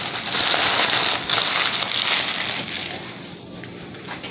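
Crinkling and rustling of paper fast-food wrappers as they are gathered up by hand: a crackly rustle that eases off near the end.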